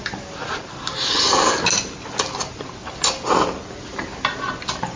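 A person slurping curry noodles from a fork: a long slurp about a second in and a shorter one past the middle, with small clicks of the metal fork against the pan.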